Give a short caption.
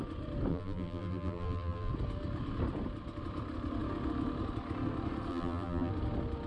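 Dirt bike engine running steadily at low throttle as the bike rolls down a loose, rocky trail.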